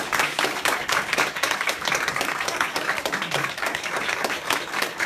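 A small audience applauding: many hands clapping quickly and irregularly in a steady, dense patter.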